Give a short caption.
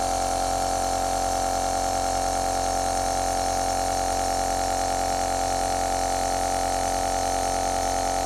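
Home compressor nebulizer running steadily: an even motor hum with a strong held buzzing tone, over a hiss of air.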